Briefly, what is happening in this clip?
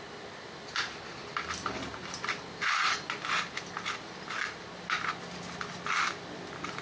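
Handling noise close to the microphone: scattered small clicks and short rustles of clothing brushing near the camera.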